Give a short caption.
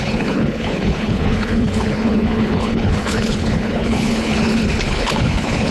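Mountain bike rolling fast down dirt singletrack: the knobby tyres run on the dirt with a steady hum, and the bike rattles and knocks over bumps, with wind on the microphone.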